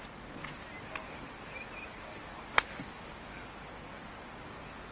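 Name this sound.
golf club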